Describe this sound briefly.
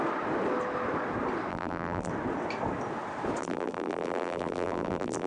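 Steady roar of a jet airliner's engines, mixed with strong gusty wind buffeting the microphone.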